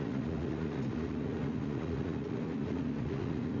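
ATR 42-600 turboprop engines and propellers running at low power, heard from inside the cabin as the aircraft rolls out on the runway after landing: a steady drone with a constant hum.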